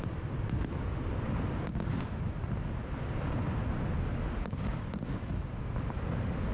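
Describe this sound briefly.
Aerial fireworks bursting: several sharp cracks and bangs at irregular intervals over a steady low rumble.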